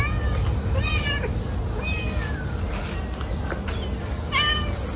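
A stray cat meowing repeatedly: about five short, bending calls, roughly one a second, the last near the end among the loudest.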